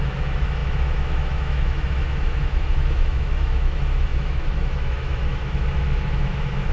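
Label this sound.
minibus engine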